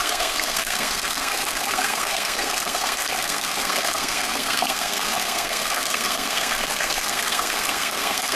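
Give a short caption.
Water trickling and splashing steadily down the stepped tiers of a small tabletop waterfall fountain into its basin.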